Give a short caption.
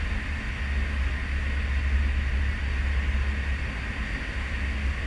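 Serenade of the Seas under way at sea, heard from an aft stern balcony.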